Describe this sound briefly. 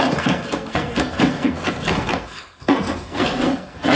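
Carpet installation at work.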